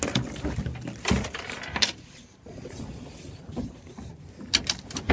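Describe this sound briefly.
Irregular knocks and thumps on a boat deck as a freshly landed weakfish is handled and unhooked, over a low rumbling background noise.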